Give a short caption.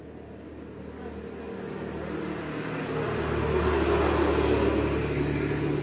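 Motorbike passing by.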